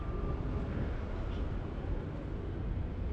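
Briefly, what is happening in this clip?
Steady low rumble of wind buffeting the microphone while riding a bicycle, over faint city street noise.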